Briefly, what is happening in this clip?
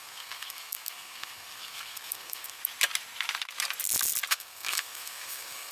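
Scattered small clicks and taps of things being handled.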